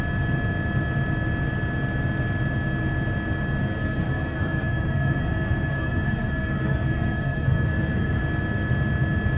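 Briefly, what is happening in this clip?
News helicopter engine and rotor noise.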